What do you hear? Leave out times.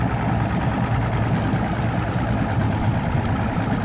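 Motorboat engine running steadily with a low hum, with a couple of brief knocks.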